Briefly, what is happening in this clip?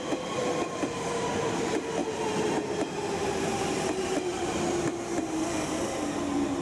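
London Underground Central Line 1992 Stock train running past along the platform, its traction-motor whine falling steadily in pitch over wheels clicking on the rails.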